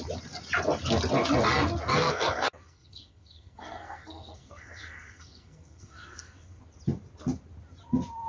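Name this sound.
chickens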